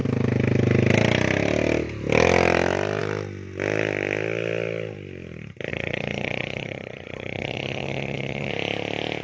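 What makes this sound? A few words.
motorcycle engine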